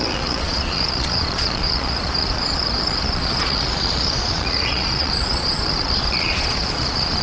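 Crickets chirring in a steady, high, pulsing trill, with a few faint short chirps over it.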